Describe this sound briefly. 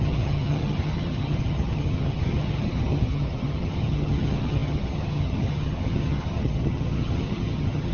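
Steady rushing roar of Basaseachi Falls and its whitewater tumbling over boulders, mixed with wind buffeting the phone's microphone.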